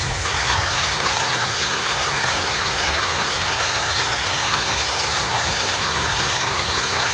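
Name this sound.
stream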